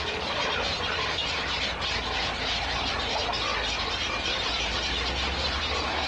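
Steady mixed din of many birds calling from a waterbird nesting colony (rookery), with a low rumble underneath.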